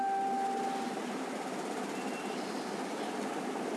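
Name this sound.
chime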